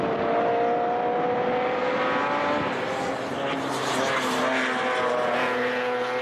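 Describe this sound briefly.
Historic racing cars' engines running hard through a corner, several engine notes overlapping and rising and falling as the cars accelerate, shift and pass one after another.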